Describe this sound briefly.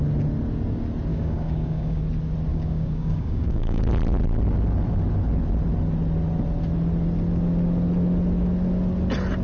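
Renault Twingo's 1.2-litre four-cylinder engine heard from inside the cabin under hard track driving.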